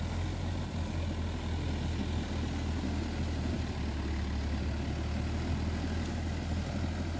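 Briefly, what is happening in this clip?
Powertrac Euro 55 tractor's diesel engine running steadily under load, pulling a rotavator through wet mud, as a strong low drone.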